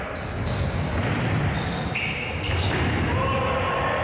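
Busy, echoing sports-hall noise of a futsal game in play: the ball and players' shoes on the wooden floor, with players' calls.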